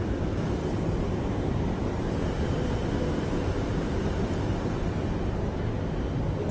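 Passenger train rumbling steadily at a station. Near the end a run of short hisses begins, about two a second.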